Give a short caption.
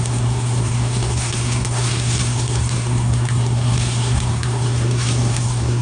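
Tomatillos and chopped poblano pepper pieces sizzling in hot oil in a frying pan, with scattered sharp pops of spattering oil, over a steady low hum.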